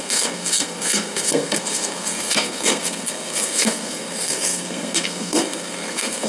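A tarot card deck being shuffled and handled by hand: a string of irregular sharp card snaps and flicks, about one or two a second. A louder snap comes about two-thirds of the way through, as a drawn card is laid on the table.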